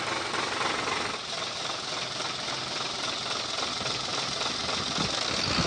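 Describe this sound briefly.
Mitsubishi Fuso 220 PS truck diesel engine idling steadily, heard up close at the injection pump, with its ordinary diesel clatter. The metallic tek-tek knock from the injection pump timer is gone now that the timer is repaired, and the engine runs smooth.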